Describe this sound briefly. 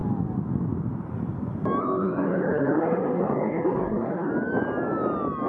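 Sirens of responding bushfire trucks.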